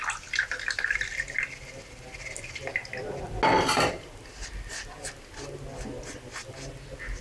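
Water poured from a steel vessel into a plastic tea strainer to rinse the grains left in it, with faint drips and small clinks. There is a brief louder noise about three and a half seconds in.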